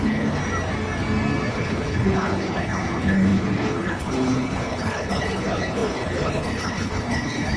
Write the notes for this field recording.
Rides, games and carnival barkers, stationed northwest of the grandstand. Stereo mics (Audiotalaia-Primo ECM 172), recorded via Olympus LS-10.